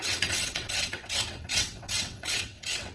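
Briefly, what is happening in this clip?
Ratchet socket wrench tightening a bolt on a metal sofa-bed bracket.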